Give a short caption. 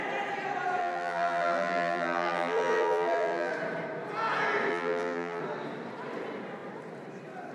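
Several voices calling out and talking over each other, echoing in a large sports hall.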